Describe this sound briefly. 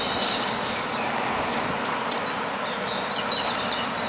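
Steady low rumble of Australind diesel railcars creeping slowly into a siding.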